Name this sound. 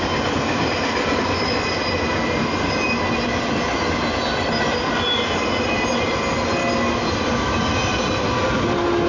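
freight train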